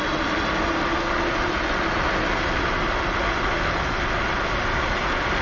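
Wind rushing over the microphone of an electric moped-style e-bike accelerating at full throttle, with a faint electric motor whine that rises slightly in pitch over the first few seconds.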